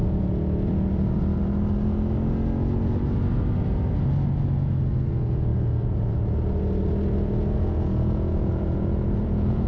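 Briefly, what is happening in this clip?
Ducati Diavel's V-twin engine on the move, its pitch climbing and dropping several times with throttle and gear changes over a dense, steady rush of noise.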